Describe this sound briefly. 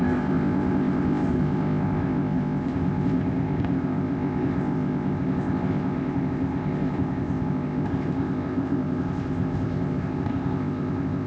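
Airbus A350-941 cabin noise in flight after cloud break, heard from a window seat: an even rush of air with a steady hum and a few thin constant whines from its Rolls-Royce Trent XWB-84 engines.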